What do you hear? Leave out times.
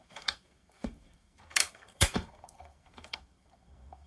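Big Shot die-cutting machine worked by hand: scattered sharp plastic clacks and knocks as the cutting plates and magnetic platform carrying a Thinlits die are cranked through and handled.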